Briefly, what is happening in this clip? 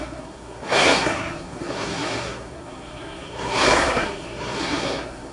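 A woman's heavy breathing from exertion during a TRX chest fly set.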